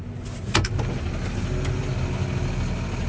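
A vehicle engine idling steadily with a low rumble, heard from inside the cab, with two sharp clicks about half a second in.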